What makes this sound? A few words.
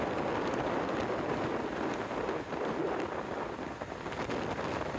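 car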